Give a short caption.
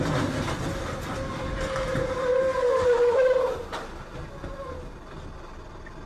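Truck crash heard from a dashcam: a sudden loud bang.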